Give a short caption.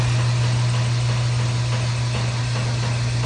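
Bifold hangar door opening on its lift cables, its drive motor humming steadily with a low tone.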